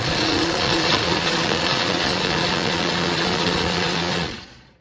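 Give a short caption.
Electric kitchen blender running in four long bursts with short stops between them. It is chopping green mango, hot peppers, garlic and a little water into mango sour.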